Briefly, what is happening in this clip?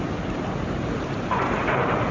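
Water gushing out of an outlet at the base of a concrete dam into the river, a steady rushing noise.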